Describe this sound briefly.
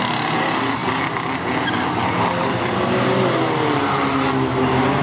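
A pack of banger racing cars running hard together: several engines revving at once, their pitches rising and falling over one another.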